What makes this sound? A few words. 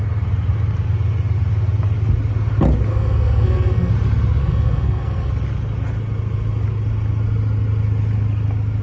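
pickup truck engine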